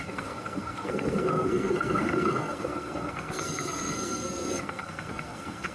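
Underwater ambience picked up by a camera in its housing: a diver's scuba exhalation bubbling, swelling about a second in and lasting a couple of seconds, over a steady faint high whine. A brief faint high hiss comes around the middle.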